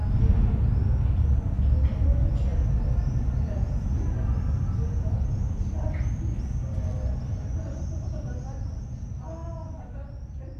Berlin Bürknerstr., backyard window - evening ambience
world listening day, sounds lost and found: this place is already a personal sonic archive...
(SD702, MKH8020)
Berlin, Germany, 18 July 2016, ~22:00